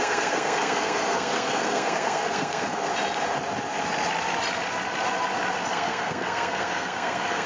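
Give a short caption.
GM G22 diesel-electric locomotive, with an EMD 645 two-stroke engine, running at low speed while shunting. It passes close by with its wheels clacking over the switches.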